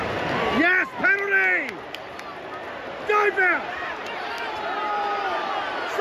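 Stadium crowd noise with individual spectators shouting over it: loud calls about half a second in, again near the middle, and a longer held shout near the end.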